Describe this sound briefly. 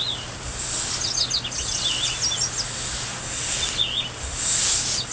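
Night-time nature ambience.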